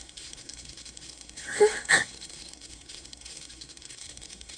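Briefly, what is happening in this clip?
A woman crying quietly.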